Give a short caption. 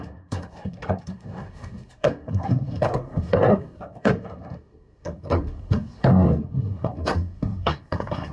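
Steel crowbar knocking and clanking against a metal angle bracket and wooden floor as it prises the nailed foot of a wooden staircase up off the floorboards. A long series of sharp, irregular knocks.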